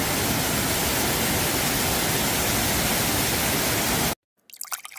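Rushing water of mountain-stream waterfalls and cascades, a loud, steady rush. It cuts off suddenly near the end, leaving a few faint clicks.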